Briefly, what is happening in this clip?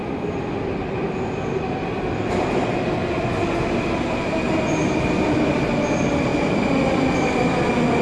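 A Moscow metro train pulls into the station and brakes to a stop, its motor whine falling steadily in pitch.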